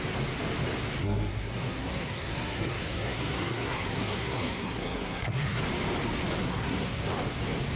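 High-pressure wash lance spraying water onto a mountain bike: a steady hiss of spray, with a low thump about a second in.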